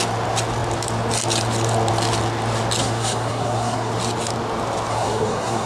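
Garden fork tines pushed into gravelly soil, giving irregular crunching and scraping clicks as the ground is loosened, over a steady low hum.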